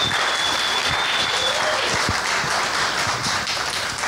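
Congregation clapping, with one long high whistle over the applause for about the first two seconds; the clapping thins out near the end.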